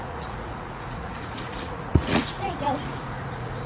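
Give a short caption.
Insects singing in a steady high tone throughout.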